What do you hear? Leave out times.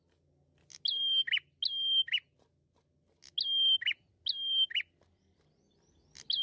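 A caged prenjak, a small rufous-capped warbler, calling repeatedly.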